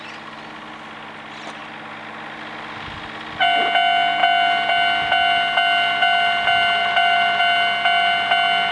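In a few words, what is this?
level crossing bell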